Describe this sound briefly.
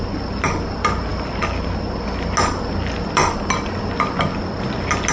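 Metal chopsticks clicking against a ceramic bowl while noodles in red chili sauce are stirred.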